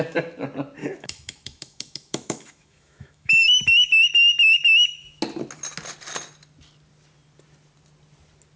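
A quick run of about ten light metal taps, then a shrill, warbling whistle from a hand-made metal bird call (appeau) lasting about a second and a half, followed by a shorter, rougher sound.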